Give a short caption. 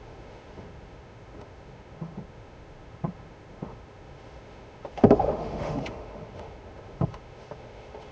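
Canoe paddle strokes in calm water.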